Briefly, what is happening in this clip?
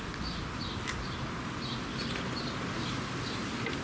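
Scattered small clicks and taps as a lithium-ion lawnmower battery pack and its plastic wrapping are handled, with birds chirping and wind rumbling on the microphone.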